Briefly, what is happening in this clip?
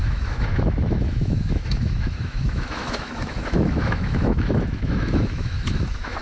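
Wind buffeting the GoPro's microphone while a mountain bike rolls over rough dirt and rock, with tyre noise and many small clicks and rattles.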